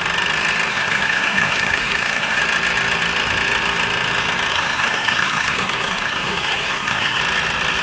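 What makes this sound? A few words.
model steam engine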